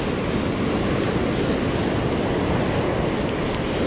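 Ocean surf washing up on a sandy beach, with wind on the microphone: a steady rushing noise.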